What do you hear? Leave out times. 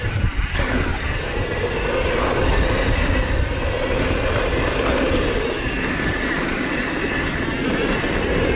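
Downhill mountain bike (YT Tues) rolling fast down a hard-packed dirt trail: a steady rumble of knobby tyres on the dirt with chatter and knocks from the bike over bumps, and wind buffeting the microphone.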